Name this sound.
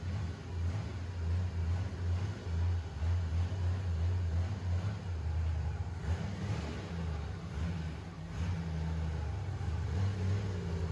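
car engine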